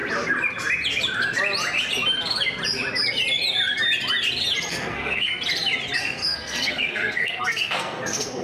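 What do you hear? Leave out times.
White-rumped shama (murai batu) singing hard in a dense, continuous stream of rapid trills, whistles and fast rattles, overlapped by other caged songbirds singing at once.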